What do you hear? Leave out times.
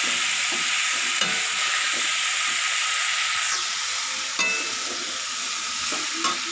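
Potato and vegetable pieces sizzling in hot oil in a metal kadai while a metal spatula stirs them, being fried down with spices.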